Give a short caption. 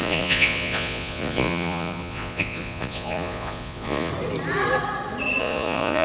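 Badminton rackets striking a shuttlecock with sharp cracks at irregular intervals during rallies, mixed with shoes squeaking on the court floor, echoing in a large sports hall.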